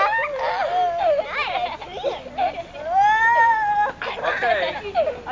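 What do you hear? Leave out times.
A group of young children shouting and squealing excitedly over one another.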